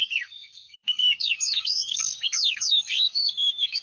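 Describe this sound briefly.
Oriental magpie-robins (kacer) singing: a dense, fast run of varied whistles and chattering notes, almost without a break, with a few short pauses.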